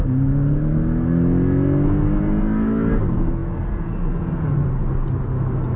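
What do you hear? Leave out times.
Porsche 718 Cayman's 300 hp four-cylinder engine pulling hard under acceleration, heard from inside the cabin.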